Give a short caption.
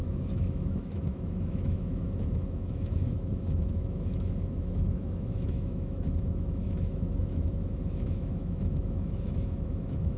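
Steady low rumble of a car's engine and tyres on a wet road, heard from inside the cabin while creeping through traffic.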